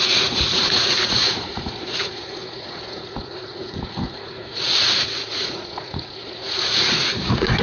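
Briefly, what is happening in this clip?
Large paella pan of rice and broth simmering over a fire, giving a faint crackling and bubbling hiss full of small ticks.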